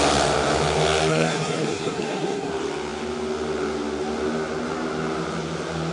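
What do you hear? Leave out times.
Speedway motorcycles' 500 cc single-cylinder methanol engines at full throttle in a race.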